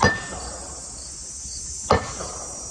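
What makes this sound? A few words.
wood knock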